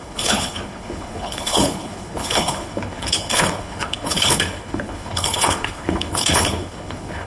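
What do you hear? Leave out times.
Hand-cranked wooden automaton running.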